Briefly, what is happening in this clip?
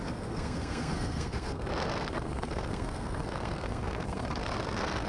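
Steady wind noise rushing over the microphone of a moving scooter at about 45 km/h, with road and running noise underneath.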